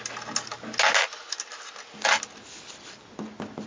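Metal three-way edge clamps clinking as they are loosened and lifted off the tabletop edge: sharp metallic clanks about a second in, the loudest, and again just after two seconds, then light handling sounds.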